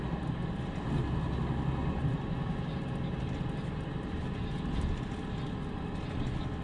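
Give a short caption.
2011 MCI D4505 coach's Cummins ISM inline-six diesel engine running with a steady low hum.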